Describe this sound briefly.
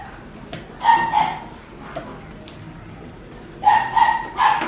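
A dog barking: about nine short barks in a few bursts, with a couple of sharp clicks between them.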